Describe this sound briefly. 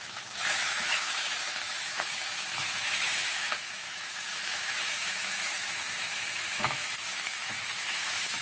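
Pieces of dried, salted milkfish (daing na bangus) sizzling steadily in hot oil in a frying pan, with a few short scrapes and taps of a spatula as the pieces are moved.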